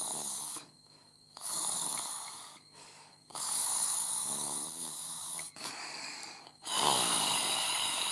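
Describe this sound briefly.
A sleeping person snoring.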